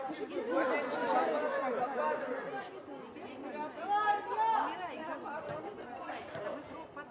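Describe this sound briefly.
Voices of players and spectators at a small-sided football game, chattering and calling out over one another.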